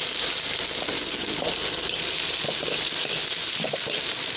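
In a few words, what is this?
frying food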